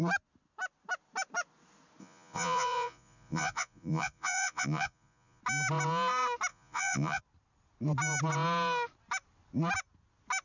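Canada goose calling blown on a hand-held goose call: a quick run of short clucks, then bursts of honks and longer moaning notes, loud and close.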